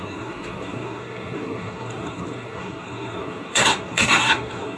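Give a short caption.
Cutlery clinking and scraping against a dinner plate in four short bursts.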